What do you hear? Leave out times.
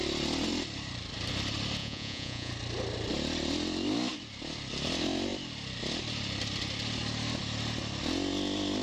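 2011 KTM 450SX four-stroke single-cylinder motocross engine being ridden hard, its revs rising and falling repeatedly with throttle and gear changes.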